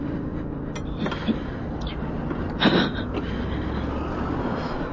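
A steady low engine hum with highway traffic going past close by, and one brief louder burst about three seconds in.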